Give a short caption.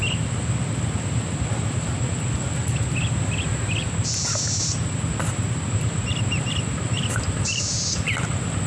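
Outdoor ambience at a reedy pond: scattered short bird chirps over a steady low rumble and a constant thin high-pitched tone.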